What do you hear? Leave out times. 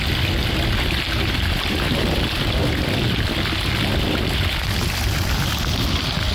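Garden fountain's thin water jets splashing back into a small round pond, a steady patter of falling water, with wind rumbling on the microphone.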